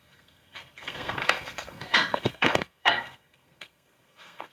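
A door being pushed open: a rough scraping of about two seconds with several sharp knocks in it, then one more knock, followed by a few faint clicks.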